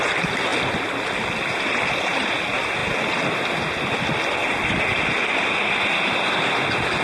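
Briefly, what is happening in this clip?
Water splashing and sloshing against a sea kayak's hull and paddle blades as it is paddled across light chop.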